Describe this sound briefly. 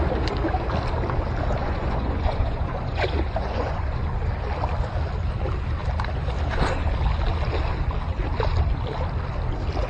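Sea water lapping and sloshing against a breakwater's rocks and concrete blocks, a steady wash with a couple of faint clicks.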